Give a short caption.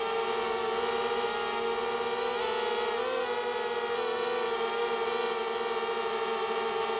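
Brushless motors and propellers of a small carbon hexacopter whining in flight, the pitch rising and falling with throttle changes.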